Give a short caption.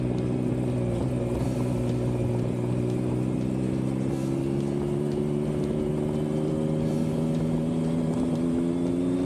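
Triumph Speed Triple 1050S's inline three-cylinder engine running at steady revs on the move.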